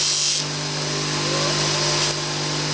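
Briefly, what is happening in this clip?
Bench polishing motor running steadily with a cloth buffing wheel.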